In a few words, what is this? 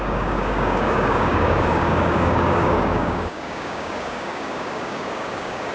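freight train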